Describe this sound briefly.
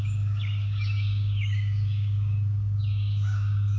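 Many birds calling over and over, with a steady low hum underneath.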